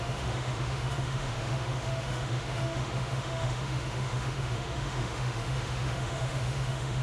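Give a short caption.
Twin outboard motors running steadily while trolling: a constant low drone with a faint steady whine, over the rush of wind and wake water.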